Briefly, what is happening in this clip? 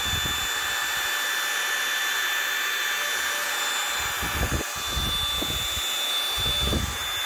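Dirt Devil Power Stick Lite stick vacuum in handheld mode running, its small motor giving a steady rush of air with a high-pitched whine as the nozzle sucks up crumbs from a tabletop, with a few low thumps along the way.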